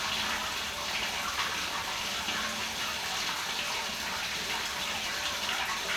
Beselich Niedertiefenbach, Grabenstr. - water in drain
little creek and other waters running in a canal below the street.